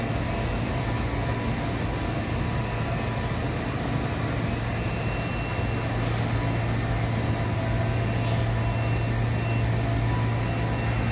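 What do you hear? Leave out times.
Industrial laundry machinery running in a large hall: washer-extractors and an overhead conveyor system give a steady, unbroken drone with a strong low hum and a few steady higher tones.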